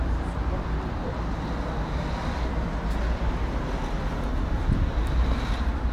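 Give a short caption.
City street traffic: a steady wash of cars running and passing on a busy road, with a continuous low rumble and a few faint clicks.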